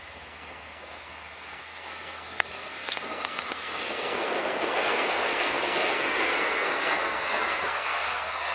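Boeing 737-800's twin CFM56 jet engines growing steadily louder as the airliner rolls along the runway past the microphone, a rushing jet noise that peaks about five seconds in and stays loud. A single brief click about two seconds in.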